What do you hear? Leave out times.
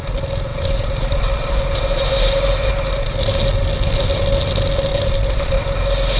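Motorcycle engine running at a steady cruise, heard from the rider's seat.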